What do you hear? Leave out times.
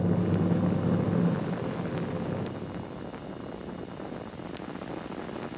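Rocket noise of Space Shuttle Columbia's two solid rocket boosters and three main engines during ascent: a steady, dense rumble.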